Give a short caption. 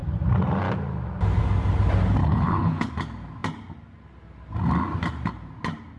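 Mercedes-AMG GT S 4.0-litre twin-turbo V8 revved while stationary, each rev dropping off into a burst of crackles and pops through the exhaust: a pops-and-bangs tune.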